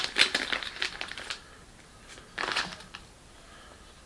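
Thin plastic packet crinkling as fingers rummage inside it to pull out marabou plumes, in crackly bursts over the first second and a half and again briefly near three seconds.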